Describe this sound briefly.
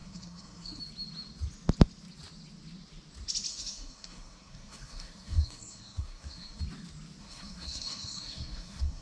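Small birds chirping.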